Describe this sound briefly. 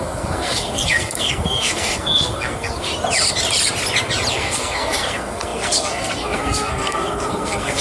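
Many small birds chirping and twittering, in rapid, overlapping high calls.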